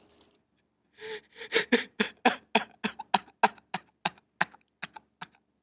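A man sobbing hard: a fast run of short, broken, gasping sobs, about five a second, beginning about a second in and growing weaker and more spaced out toward the end.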